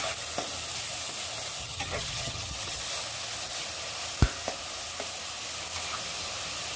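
Chopped onion and tomato sizzling in hot oil in a non-stick kadhai, stirred with a spatula that scrapes the pan now and then. One sharp knock about four seconds in.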